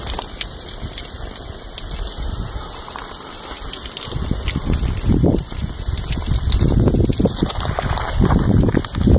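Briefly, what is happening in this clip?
Wind buffeting the microphone.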